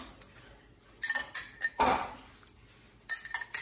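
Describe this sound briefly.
Spoon and dishes clinking as tablespoons of water are spooned into sauce in a frying pan: a dozen or so sharp, irregular clinks and knocks.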